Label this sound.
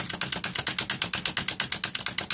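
selector switch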